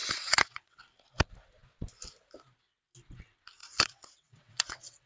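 A clay pot scraping as it is set onto a wood-fired clay stove, then scattered sharp cracks and pops from the burning firewood beneath it.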